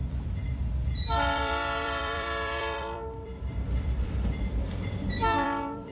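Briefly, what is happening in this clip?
Ashland Railway diesel locomotive blowing its multi-chime air horn in the long, long, short, long grade-crossing pattern, the last blast held longest, over the low rumble of its engine. After the horn, freight cars roll past with a steady rumble and rhythmic clickety-clack of wheels on rail joints.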